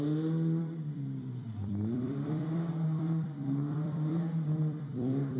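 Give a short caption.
Small car's engine revving up and down over and over as it drifts in circles on grass.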